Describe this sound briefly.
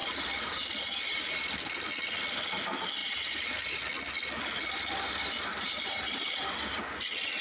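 Hand turning chisel cutting into a large wooden blank spinning on a lathe.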